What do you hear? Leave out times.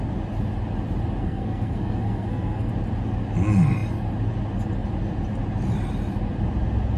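Steady low hum of a car idling, heard from inside the cabin.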